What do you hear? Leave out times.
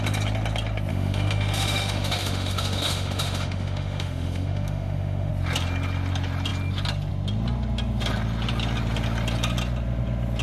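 Yanmar ViO17 mini excavator's 14.5 hp diesel engine running steadily while the boom, arm and bucket are worked hydraulically, with scattered metal clanks and knocks.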